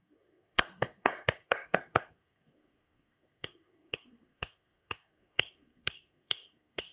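Hand claps, about seven in quick succession about half a second in, then finger snaps, about nine at about two a second, through the second half.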